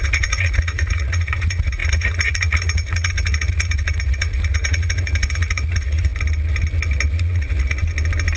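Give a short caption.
Steady rumble and rattle of a dryland sled-dog racing cart rolling fast over a dirt trail at about 20 km/h, picked up by a camera mounted on the cart, with a heavy low rumble of wind and vibration on the microphone.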